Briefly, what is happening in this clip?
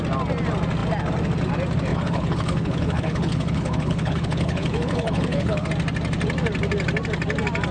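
A boat's engine running steadily with a constant low hum, with faint voices of people talking over it.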